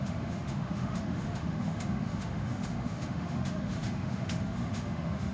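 Steady low roar of a glass studio's gas-fired furnace, glory hole and fans, with irregular sharp clicks and crackles, several a second, as a hot glass gather is rolled through a metal bowl of crushed colored glass frit.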